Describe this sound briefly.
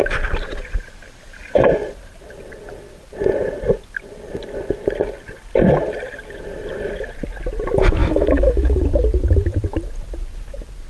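Muffled underwater sound picked up by a submerged camera: bursts of gurgling water movement.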